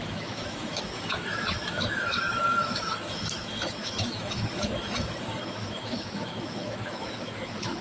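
Light clicks and taps of plastic and metal parts being handled as a hand turns and seats the coupling on a juicer-blender's motor shaft. Behind them a cricket chirps steadily, about twice a second.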